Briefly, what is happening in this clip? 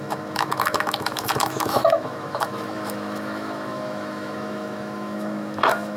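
Homemade fluffy slime (PVA glue and shaving foam) squished and pressed by hand on a tabletop, giving quick runs of small wet clicks and pops.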